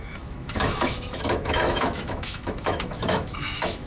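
A rapid, irregular series of metal knocks and scrapes, about three or four a second, as a Dobinsons IMS coilover strut is worked by hand into the front suspension of a Lexus GX470.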